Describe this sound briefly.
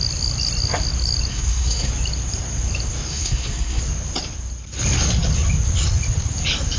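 Outdoor insect chorus with crickets.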